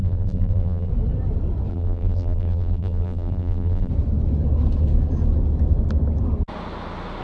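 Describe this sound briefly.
Steady low engine and road rumble inside the cabin of a moving coach bus.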